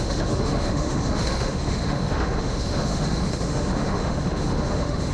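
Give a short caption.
Loud, steady rush of wind on the microphone with road noise from riding at speed, and a thin steady high tone underneath.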